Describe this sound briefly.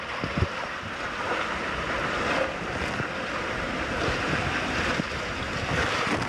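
Water mushroom fountain pouring its dome of water into the pool: a steady, loud rushing.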